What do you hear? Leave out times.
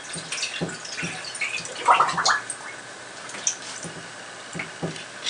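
A model submarine's ballast blow.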